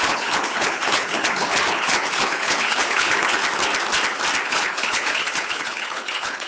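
Audience applauding: many people clapping together at a steady, loud level that eases slightly near the end.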